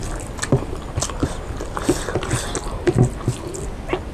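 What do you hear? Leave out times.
A person chewing and crunching food close to the microphone.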